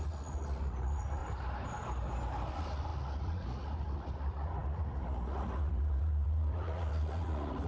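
Ikarus 280.70E articulated bus's Rába D10 diesel engine heard from inside the passenger cabin while the bus is under way: a steady, deep engine rumble with road noise, growing louder about five and a half seconds in.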